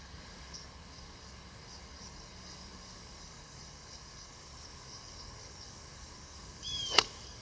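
A golf iron strikes the ball once near the end, a single sharp click. It comes just after a short descending bird call, over a quiet outdoor background with faint bird chirps.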